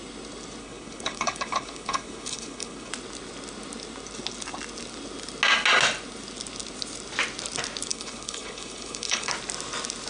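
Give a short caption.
Gyoza frying in oil in a non-stick frying pan: a quiet sizzle, with soft taps and clicks as the dumplings are set into the pan.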